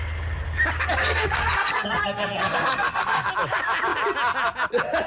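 Men laughing hard: a rush of rapid, breathy laughter begins about a second in and runs on, over a low steady hum that stops about two seconds in.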